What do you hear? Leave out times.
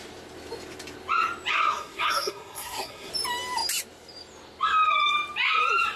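Husky puppy whining and yelping in short, high cries that fall in pitch, coming in about four bursts with pauses between.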